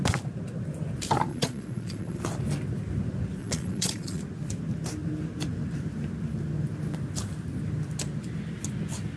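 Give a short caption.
Dry grass, brush and twigs crunching and crackling underfoot and in the hands as woody debris is gathered and laid into a hugel bed, with many small snaps and rustles.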